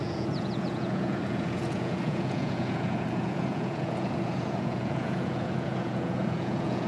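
Steady engine hum holding one low drone without change, over an even outdoor noise.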